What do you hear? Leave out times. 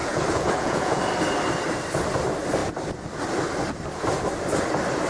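Irish Rail DART electric commuter train passing close by through a level crossing, a loud continuous rumble of wheels on the rails.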